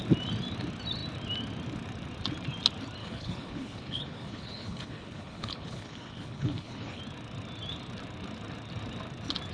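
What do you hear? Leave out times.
Bicycle riding along an asphalt path: a steady rumble of tyres and the ride.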